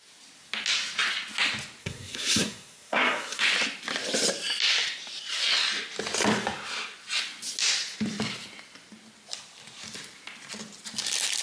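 Cardboard watch box being opened and handled: a string of scrapes, knocks and rustles of card, with plastic wrapping starting to crinkle near the end.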